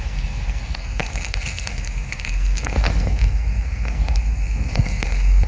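Campfire coals crackling under skewers of grilling meat: a few sharp, irregular pops over a faint low rumble.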